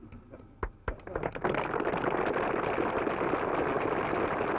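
Crowd applauding: a few scattered claps, then steady dense clapping from about one and a half seconds in.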